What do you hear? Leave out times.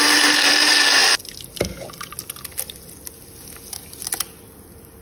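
Electric blender running steadily as it grinds a spice paste.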